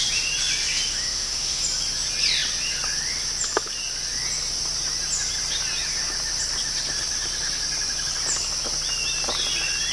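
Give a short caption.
Tropical forest ambience: a steady high-pitched insect drone, with many short, scattered bird chirps and calls and a few faint clicks.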